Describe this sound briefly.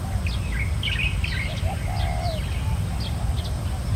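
Small birds chirping, many short high chirps scattered through, with a few lower warbling calls, over a steady low rumble of outdoor background noise.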